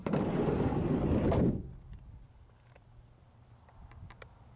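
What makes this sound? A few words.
sliding door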